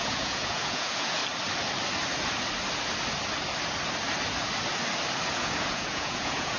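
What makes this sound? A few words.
waterfall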